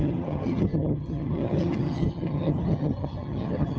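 People talking, untranscribed, over a low steady rumble.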